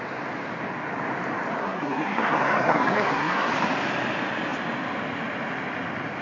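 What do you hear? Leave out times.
Vehicles passing one after another.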